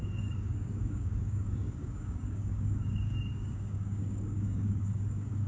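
Steady low rumble of a twin-engine jet airliner climbing high overhead, heard from the ground.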